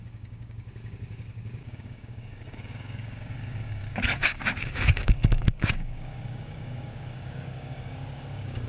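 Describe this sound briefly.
Quad ATV engine running steadily under way.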